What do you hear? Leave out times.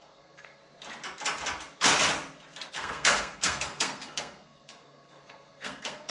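Steel Dell ReadyRails sliding server rail being pushed and worked against a threaded rack post: irregular metal clicks and clanks with a few longer sliding rasps. The rail's latch is not locking into place.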